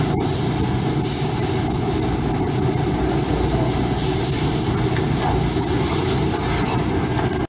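Steady low rumbling background noise with no speech, cutting off abruptly near the end.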